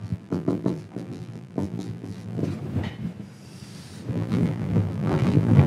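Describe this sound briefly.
Marker pen writing on a whiteboard.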